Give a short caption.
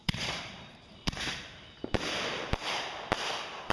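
Aerial fireworks bursting overhead: six sharp bangs.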